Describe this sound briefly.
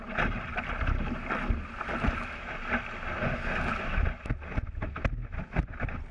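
Windsurf board planing fast over chop: a constant rush of wind on the board-mounted microphone, broken by rapid slaps and knocks of the board hitting the waves.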